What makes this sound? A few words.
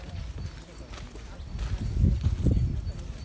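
wind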